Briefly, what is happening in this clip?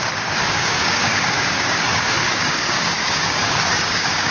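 Steady rushing and splashing of water from a fountain's rows of jets falling into a shallow pool.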